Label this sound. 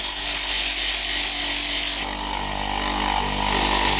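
wood lathe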